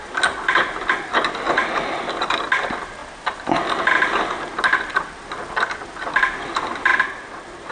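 Irregular light metal clicks and taps, a few a second, as a cylinder screw is turned by hand into the steel mounting plate of a Lockwood 001 deadlock and the plate shifts against the door, with one duller knock about three seconds in.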